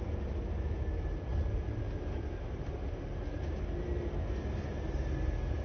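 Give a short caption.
Scania N280UD bus's compressed-biogas engine and drivetrain heard from on board, a steady heavy rumble that swells and eases with slowly rising and falling tones as the bus accelerates and slows.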